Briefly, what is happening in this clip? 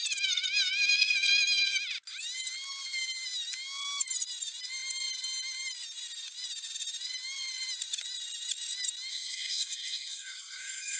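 Homemade wood lathe, driven by a washing machine's commutator motor through a speed regulator, running with a high whine whose pitch wavers and dips as a chisel and file cut the spinning wood.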